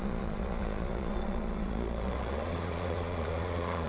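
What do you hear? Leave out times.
Case 1107 EX single-drum road roller's diesel engine running loud and steady as the machine is driven, heard from the operator's seat.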